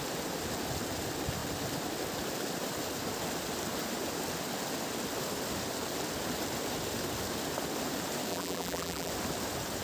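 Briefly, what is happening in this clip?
Steady rush of river water churning and splashing into white foam.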